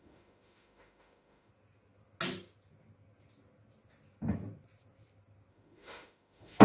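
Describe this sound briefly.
Kitchenware being handled on a stone countertop: a few separate knocks and clicks.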